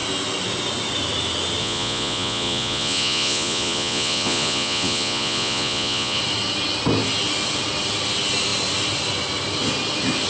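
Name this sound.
electric motor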